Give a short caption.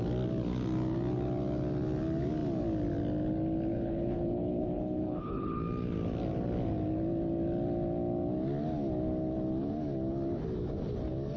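Small four-stroke single-cylinder pit bike engine heard close up from on board, revving up and down hard as the rider works the throttle and gears around the track. The revs climb and fall again and again, with short lulls where the throttle is rolled off.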